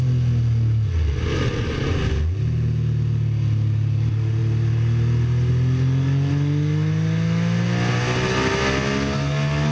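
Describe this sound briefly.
A sport motorcycle's engine, heard from onboard at track speed. The engine note climbs with two brief gear-change dips.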